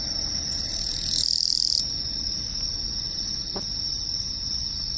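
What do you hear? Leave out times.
Western Japanese katydid (Gampsocleis buergeri) singing.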